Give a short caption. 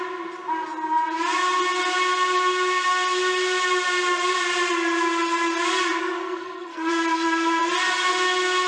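Steam whistle of Wilmington & Western No. 58, a 1907 Baldwin 0-6-0 steam locomotive, blowing long blasts. Each blast holds a steady chord over a hiss of steam and rises a little in pitch as it opens.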